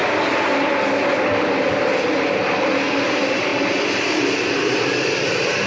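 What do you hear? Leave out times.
An aircraft passing low overhead.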